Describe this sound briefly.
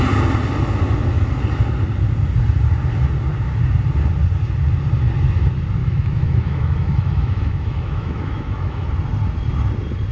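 Twin jet engines of an American Airlines Airbus A320-family airliner rolling on the runway.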